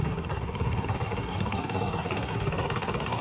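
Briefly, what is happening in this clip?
22-horsepower Chinese diesel engine of a homemade boat-hulled paddy tractor running hard under load as it ploughs through deep mud, a steady rhythmic diesel knock.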